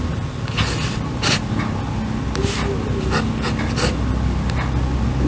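Pen nib scratching across paper as a signature is written, in short irregular strokes, faint, over a steady low hum.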